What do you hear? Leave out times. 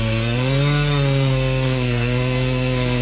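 Two-stroke chainsaw cutting into a tree trunk at its base.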